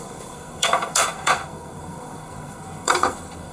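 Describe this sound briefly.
Kitchen utensils clacking against a metal cooking pot.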